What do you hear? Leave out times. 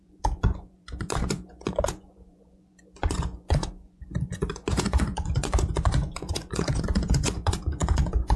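Typing on a computer keyboard: a few scattered keystrokes, a short pause.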